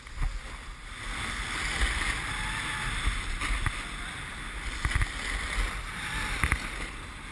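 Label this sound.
skiing wind noise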